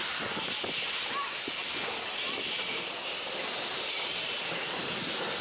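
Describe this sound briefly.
Narrow-gauge steam locomotive NM25, built 1925, hissing steam while shunting.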